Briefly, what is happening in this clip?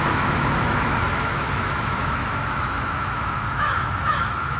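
Outdoor background sound: a steady even hiss over a low rumble.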